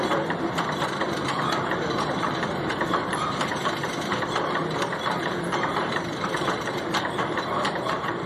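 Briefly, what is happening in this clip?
Power hacksaw machine cutting through a solid steel round bar, the blade stroking back and forth steadily under the motor's drive, with a dense run of small metallic ticks and rattles.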